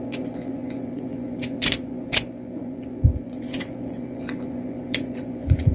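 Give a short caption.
Small, sharp metallic clicks at irregular intervals as a key on a keyring is worked into a cutaway lock cylinder and the metal parts are handled, with a faint steady hum underneath.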